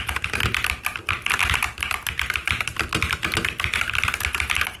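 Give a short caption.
Fast, continuous typing on an F68 custom mechanical keyboard fitted with stock MMD Panda switches and OEM-profile PBT doubleshot keycaps: a dense run of loud key clacks, made poppy by a tape mod.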